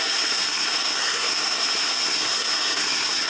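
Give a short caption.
Mitsubishi 4D56 2.5-litre four-cylinder turbodiesel, out of the vehicle, idling steadily, with a thin high whine that slowly rises in pitch.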